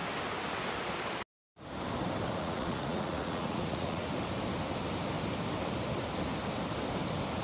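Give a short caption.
Mountain waterfall rushing over boulders: a steady, loud wash of whitewater.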